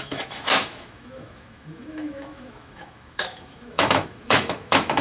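Steel hand wrenches clinking against each other and against the aluminium panhead cylinder head on a workbench. A couple of sharp clinks come at the start, then a quick run of clinks from about three and a half seconds in.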